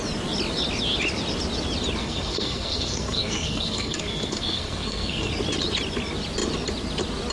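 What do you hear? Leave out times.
Summer meadow ambience: many small birds twittering and chirping continuously, with insects buzzing.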